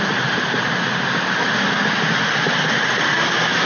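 Hi-rail boom truck travelling along the rails on its road tyres and steel guide wheels, its engine running in a steady, even rumble.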